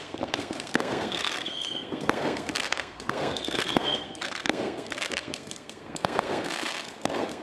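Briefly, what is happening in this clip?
A long string of firecrackers set off for the Jade Emperor worship, crackling densely and without a break.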